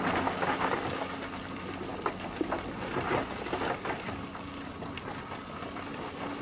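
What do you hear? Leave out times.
18-ton dump truck's diesel engine running as its hydraulic hoist tips the bed, with crushed stone rattling and sliding out of the body in irregular rushes.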